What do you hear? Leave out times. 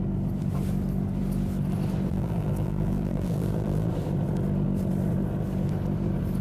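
Small outboard motor on an aluminium boat running steadily at a constant, low speed.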